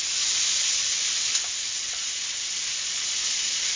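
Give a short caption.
Chicken pieces coated in guajillo chile sauce sizzling as they fry in hot fat on a wide griddle pan: a steady frying hiss as the chicken is set down to brown.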